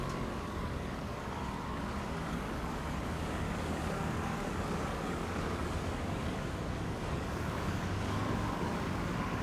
中興路三段, 五結鄉四結村 - Close to the track
At railroad crossing, Close to the track, Traffic Sound, Trains traveling through
Zoom H6 MS+ Rode NT4